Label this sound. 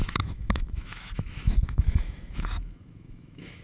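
ATV engine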